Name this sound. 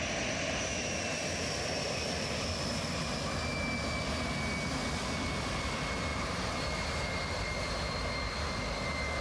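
jet engine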